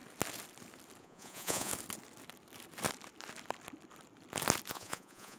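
Handling noise from fingers rubbing and shifting over a phone's microphone: irregular crackling and rustling with a few sharp clicks, the loudest rustle a little before the end.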